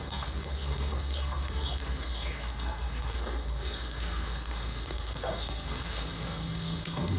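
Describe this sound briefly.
A person chewing and smacking while eating.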